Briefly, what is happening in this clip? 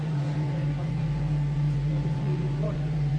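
A steady low mechanical hum from the cable car station's machinery as the gondolas run through the boarding platform.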